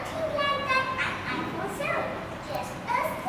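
A young girl's high voice, talking in short phrases with brief pauses.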